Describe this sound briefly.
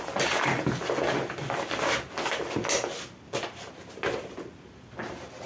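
Decathlon Quechua MH500 folding low chair being packed away by hand: its fabric rustles and crinkles as it is folded and rolled around the poles.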